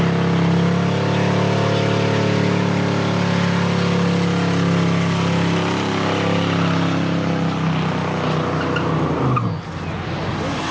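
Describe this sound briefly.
Car burnouts.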